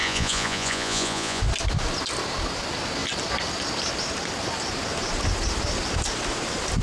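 Close-up eating sounds of a person chewing a mouthful of rice and pickle: scattered wet mouth clicks and lip smacks, with a few soft low thumps.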